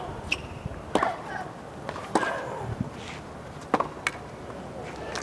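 Tennis rally: rackets strike the ball about every one to one and a half seconds, with the ball bouncing on the hard court between shots. A player grunts on some of the shots.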